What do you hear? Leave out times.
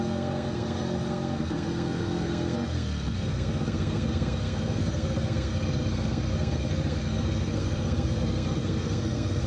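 Ducati Desmosedici MotoGP V4 engine warming up with the bike on its paddock stand.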